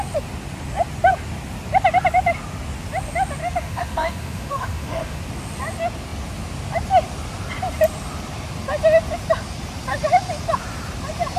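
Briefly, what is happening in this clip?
A small dog yapping in short, high-pitched yips that come irregularly, often in quick clusters of two or three, while it runs the jump course.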